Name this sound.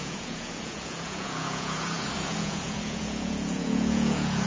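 vehicle engine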